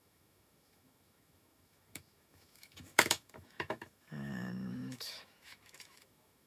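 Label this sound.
scissors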